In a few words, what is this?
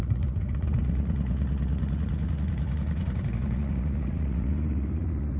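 motorcycle engine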